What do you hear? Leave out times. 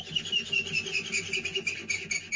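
A metal tube clamped in a bench vise being worked by hand with quick back-and-forth strokes.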